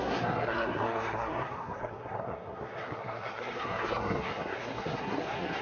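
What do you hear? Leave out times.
Racing motorcycle engines at high revs, several bikes passing one after another, their pitch repeatedly sliding down and climbing again through gear changes.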